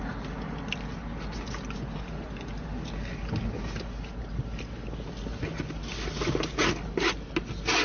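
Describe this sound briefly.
Close-up eating noises.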